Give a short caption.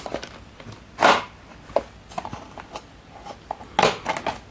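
Plastic clicks and clacks of Blu-ray discs and the hinged trays of a clear plastic multi-disc case being handled, discs snapping on and off their centre hubs.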